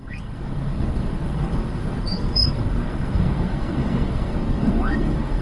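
Patagonian mara calling: short high squeaks that rise in pitch, a few seconds apart, over a steady low noise, with a brief high chirp a little before the middle.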